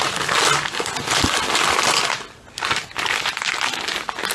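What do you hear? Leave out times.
Christmas wrapping paper being torn open and crinkled by hand.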